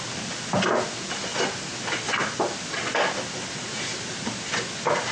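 Stiff paper letter cards being handled and slotted into a card stand: several light taps and rustles spread across a few seconds.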